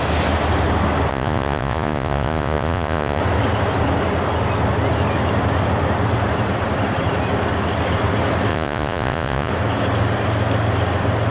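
BNSF diesel locomotives approaching at the head of a coal train: a steady engine drone under the rumble of the train.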